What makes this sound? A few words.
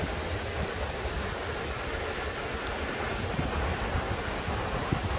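ocean surf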